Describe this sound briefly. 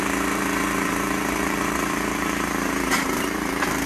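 Small gas engine of a motorized Tuff-Jack material mover running steadily as it drives the machine along carrying a pallet of roofing material.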